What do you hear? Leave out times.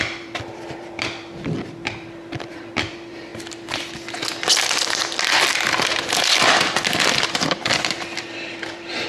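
Light clicks and taps of trading cards being handled.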